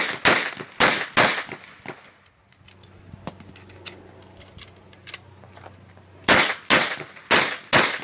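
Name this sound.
revolver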